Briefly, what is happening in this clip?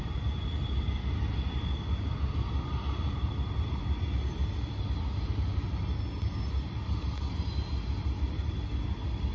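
Norfolk Southern freight train climbing the grade, heard at a distance as a steady low rumble of working diesel locomotives and rolling cars.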